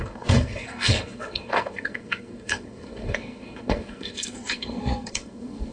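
Sharp clicks and knocks of a printer's hard plastic case being handled and turned over, several strong ones in the first second and a half. After that come fainter scattered ticks as a screwdriver works at the screws inside.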